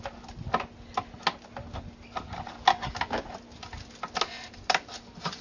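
Irregular small clicks and taps of a screwdriver working a hose clamp on an engine's air intake duct as the duct is handled and worked loose.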